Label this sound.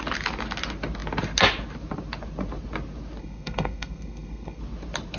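plastic wrapper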